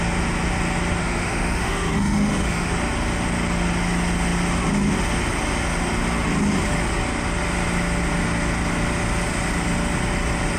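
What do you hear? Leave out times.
Heavy diesel engine running steadily at low speed, a constant drone with a steady low hum, swelling briefly a few times.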